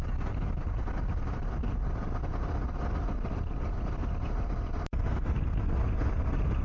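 KTM 390 Adventure's single-cylinder engine running as the motorcycle is ridden, under a dense low rumble of road and wind noise. The sound cuts out for an instant about four and a half seconds in.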